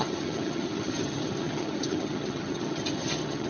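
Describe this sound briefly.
Chicken and meat pieces sizzling as they fry in a hot nonstick wok over a gas burner, with a spatula stirring and scraping them now and then.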